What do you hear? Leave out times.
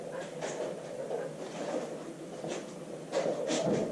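A dog panting and sniffing in quick, irregular puffs as it works a room for a target odour in a scent-detection search.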